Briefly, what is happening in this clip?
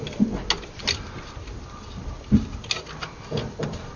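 Irregular small clicks and taps of a screwdriver and screw at a 3D printer's hot-end assembly as a mounting screw is worked into its hole through the heatsink fins, with a few soft knocks.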